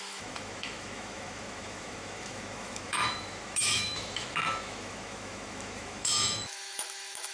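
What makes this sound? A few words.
bandsaw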